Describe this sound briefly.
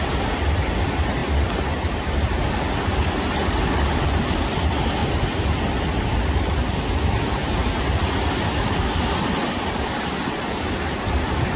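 Small waves breaking and washing up around a beached boat in shallow water. A steady rushing of surf with a fluctuating low rumble beneath it.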